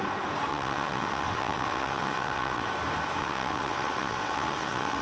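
Loud, steady hiss and rumble of a running paper machine in its hall, the dryer-section cylinders turning. The noise stops suddenly at the end.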